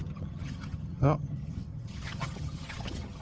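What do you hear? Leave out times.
Scattered knocks and thumps of people moving about in a small plastic boat at a wooden dock.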